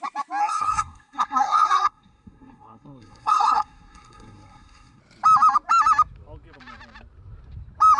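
A hand-blown waterfowl call sounded hard at birds overhead: loud, nasal calling notes in five short bursts, each a few quick notes, spread through the few seconds.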